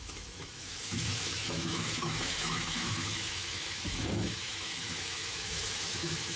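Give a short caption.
Vegetables sautéing in a frying pan with the steak.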